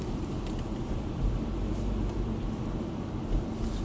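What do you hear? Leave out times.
Steady road and engine noise inside a car cabin as the car speeds up onto a highway.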